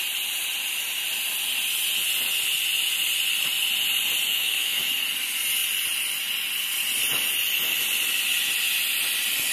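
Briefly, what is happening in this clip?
Compressed air hissing steadily from the opened valve of a firefighter's breathing-air cylinder, blown onto burning barbecue charcoal to fan the fire.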